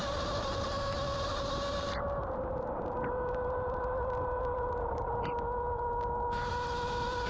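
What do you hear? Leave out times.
A 72-volt Sur-Ron electric dirt bike's motor whining.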